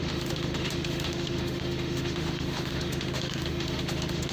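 A burning building crackling and popping with many short, irregular snaps, over the steady hum of an engine running throughout.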